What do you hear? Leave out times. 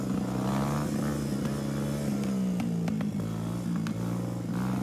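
Honda 250cc ATV engine running steadily at low revs.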